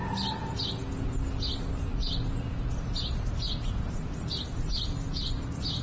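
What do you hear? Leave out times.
A small bird chirping repeatedly, short high chirps at uneven intervals, over a low, steady outdoor background.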